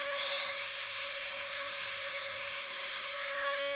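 Micro grinder spinning a burr with a steady, even whine, its tip held against the belly of a carved wooden chickadee to bore the holes for the legs.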